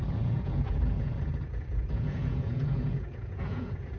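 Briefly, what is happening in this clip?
Mercedes-Benz W123 steering idler arm groaning as the steering wheel is turned, over the running engine: a low, wavering groan that swells and fades. The owner suspects the idler arm bushings, machined slightly too small, pinching and binding.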